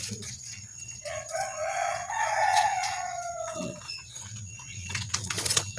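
A rooster crowing once: a call of nearly three seconds that drops in pitch at its end. A quick run of clicks follows near the end.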